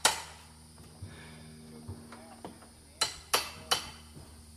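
Hammer blows striking wood during demolition salvage: one sharp blow just after the start, then three quick blows, about three a second, a little past three seconds in.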